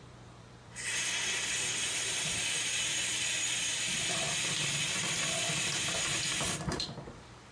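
Kitchen faucet turned on about half a second in, water running steadily into a stainless steel sink and over a paper towel held under the stream, then shut off near the end with a click of the handle.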